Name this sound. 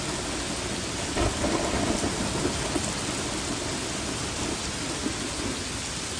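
rain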